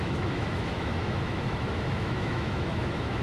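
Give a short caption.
JR West 223 series electric train running at about 120–127 km/h, heard from its driver's cab: a steady rumble of wheels on rail with a faint, steady high whine.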